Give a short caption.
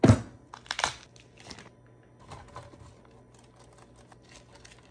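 Kitchen food-prep sounds: scattered clicks, clatter and knocks of utensils and dishes on a cutting board.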